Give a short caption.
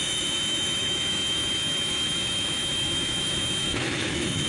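Jet car's jet engine running on afterburner, a steady high whine over a heavy low rumble.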